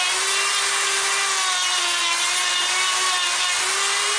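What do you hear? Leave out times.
Handheld electric rotary grinder with a carving bit running steadily and grinding into a Premna microphylla trunk: a high motor whine over the rasp of wood being cut away.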